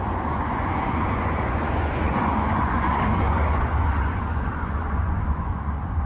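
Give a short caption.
Outdoor road-traffic noise, swelling and fading as vehicles pass, over a steady low rumble.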